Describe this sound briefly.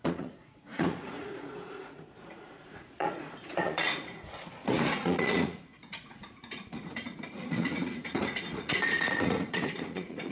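Empty glass jars being knocked and clinked against each other and against a wooden floor by a baby's hands.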